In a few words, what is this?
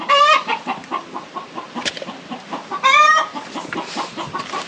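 chicken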